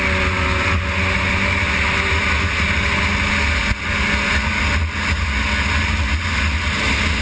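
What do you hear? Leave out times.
Outboard engine of a stock-class racing hydroplane running at speed, heard from a camera mounted on the boat, mixed with wind and water rushing past.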